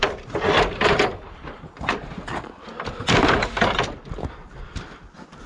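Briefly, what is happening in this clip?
Fiberglass extension ladder with aluminum rungs being hoisted and slid onto a pickup's metal ladder rack: irregular scrapes and knocks.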